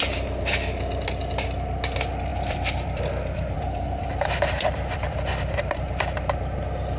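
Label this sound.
airsoft rifle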